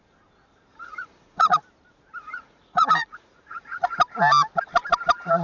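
Loud goose honks: short, sharp calls about one and a half and three seconds in, then a rapid string of calls from about three and a half seconds in.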